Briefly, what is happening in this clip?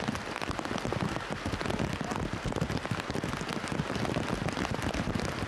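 Heavy rain pattering on the makeshift plastic rain cover wrapped around the camera, a dense, steady spatter of drops close to the microphone.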